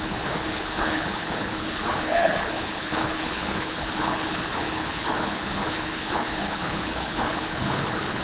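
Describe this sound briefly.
Polyurea spray gun spraying the coating in a continuous high-pitched hiss, over a steady low hum.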